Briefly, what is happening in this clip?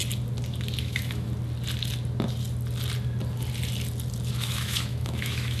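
Clear slime mixed with crushed orbeez (water beads) being squeezed and worked by hand, giving many small crackles and squishes.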